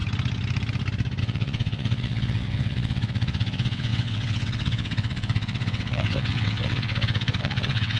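A small engine running steadily with a fast, even chugging beat.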